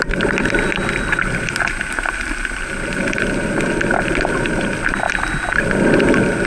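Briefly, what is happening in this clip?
Muffled underwater sound picked up by a camera held beneath the surface while snorkelling over a coral reef.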